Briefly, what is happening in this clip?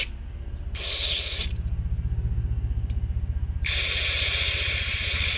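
Aerosol carburetor cleaner sprayed through its straw into a lawn tractor carburetor: two short hissing squirts.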